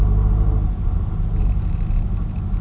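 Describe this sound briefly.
Car engine and road noise heard from inside the cabin.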